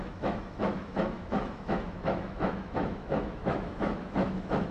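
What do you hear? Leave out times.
Steam locomotive working a train.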